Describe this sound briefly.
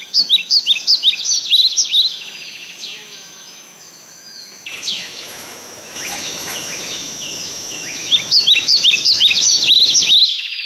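Tropical forest ambience.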